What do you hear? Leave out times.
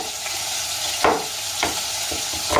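Beef pieces browning in hot oil in a steel pot, sizzling steadily, while a knife cuts an onion on a plastic cutting board.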